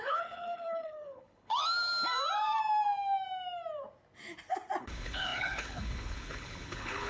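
Chihuahua howling: two long calls that rise and then slide down in pitch, the second longer with a second voice overlapping it. After a few clicks, a steady low hum with faint tones follows.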